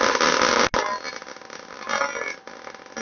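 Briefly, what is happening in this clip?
MIG (gas metal arc) welding arc running on a steel plate.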